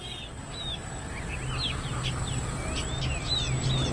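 Birds chirping: a run of short, quick, high calls over a low steady hum, the whole fading in gradually.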